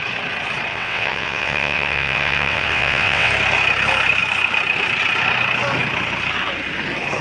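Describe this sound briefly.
Mahindra Bolero pickup's engine running as the vehicle pulls away and drives a round on a gravel track.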